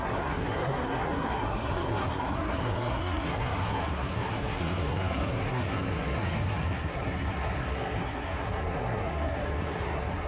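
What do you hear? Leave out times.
Jet engine noise from a landed Airbus A380, its four Rolls-Royce Trent 900 engines running down as it rolls along the runway.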